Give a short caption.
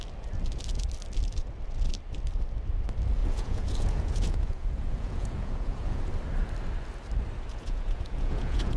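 Strong coastal wind of about 30–40 mph buffeting the camera microphone: a heavy low rumble that surges and dips in gusts.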